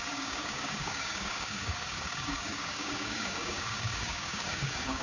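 Steady even hiss with a low, uneven rumble underneath.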